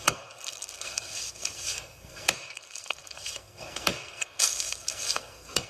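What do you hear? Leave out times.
Axe chopping into the roots of an oak tree at its base.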